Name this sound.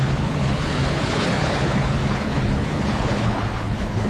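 ocean waves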